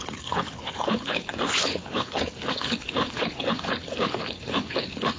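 Close-miked wet chewing and lip-smacking of someone eating lobster meat in curry sauce: a quick, uneven run of sticky mouth clicks, with one sharper, louder burst about one and a half seconds in.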